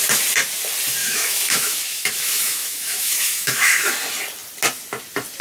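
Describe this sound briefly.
A utensil clicks and knocks against metal cookware.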